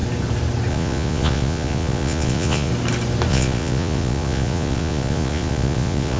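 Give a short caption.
Steady low hum and rushing of a central air conditioner running, with a few faint clicks and ticks of stiff playing-card-sized tarot cards being handled and slid across one another.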